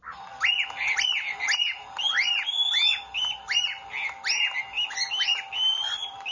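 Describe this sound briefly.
Cockatiel chirping and whistling in quick runs of short sweeping notes, broken by short pauses. A repeat-back walking toy plays the calls back. A steady hum runs under some of the runs.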